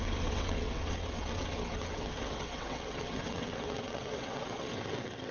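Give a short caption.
Electric hand mixer running steadily, its twin wire beaters whisking whipped cream and condensed milk in a glass bowl.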